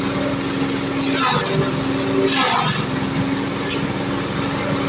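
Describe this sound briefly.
Engine-driven grass chopper running steadily while leafy branches are fed into it.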